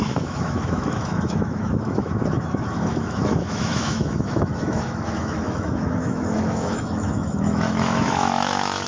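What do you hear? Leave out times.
TVS King Deluxe three-wheeler's engine running while under way, heard from inside the cab along with road noise.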